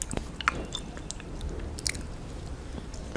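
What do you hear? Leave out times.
Close-miked chewing of jajangmyeon (black bean noodles in thick sauce).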